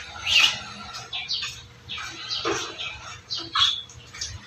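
Kittens mewing: many short, high-pitched mews and squeaks, one after another.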